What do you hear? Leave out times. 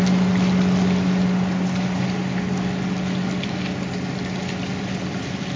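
Motorboat engine running at speed as the boat circles on the lake.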